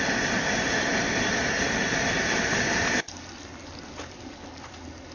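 Steady hiss of a Coleman camp stove burner heating a pot of water, cutting off suddenly about three seconds in; after that only faint background.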